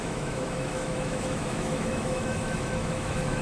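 Door-closing warning tone of an MTR K-train sounding steadily at the doors, over the low rumble of the train standing at an underground platform.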